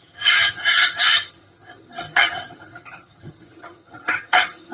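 Short rubbing and scraping strokes from the telescope mount's tripod being handled, legs and central column worked by hand: a quick run of three strokes about a second in, one more after two seconds and another cluster near the end.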